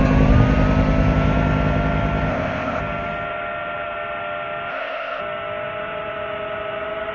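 FPV drone's motors and propellers whining at a steady pitch, rising a little about half a second in and then holding. A low rumble underneath fades out about three seconds in.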